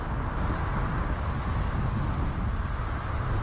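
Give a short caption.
Steady road and wind noise of a car driving, a constant low rumble.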